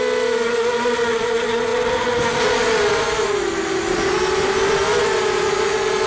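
FPV racing drone's electric motors and propellers whining loudly, heard close up from the aircraft itself, with air rushing past. The pitch dips a little about halfway through, then holds steady as the drone swoops low over the field.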